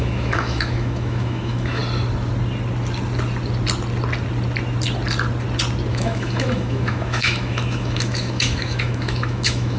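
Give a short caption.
A person chewing and biting into sauced chicken wings close to the microphone.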